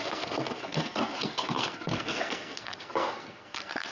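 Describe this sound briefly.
Sealed trading-card box wrapping and foil card packs being torn open and crumpled by hand, crinkling in repeated bursts.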